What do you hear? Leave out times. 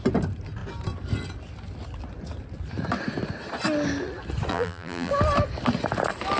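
Scattered knocks and clunks of wooden concrete-form boards and bracing being pried off and handled while stripping forms from concrete footings.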